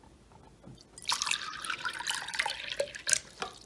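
Water being poured from a jug into a small glass cup, starting about a second in and running for about two and a half seconds with a few splashy spatters.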